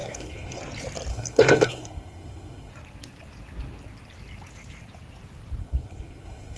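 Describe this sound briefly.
Water from a hose pouring and splashing as bowls and a metal pot are handled in a water pit, in two spells of splashing. Several sharp clinks of metal dishes knocking together.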